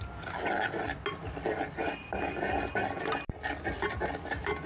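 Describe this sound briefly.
Kitchen utensils clinking, knocking and scraping against a cooking vessel, in irregular short strokes with brief ringing, as in stirring or mixing ingredients.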